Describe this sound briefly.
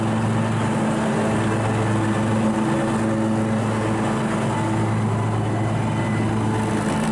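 Kubota G2000 garden tractor's 20-horsepower V-twin gas engine running at a steady speed as the tractor drives across grass.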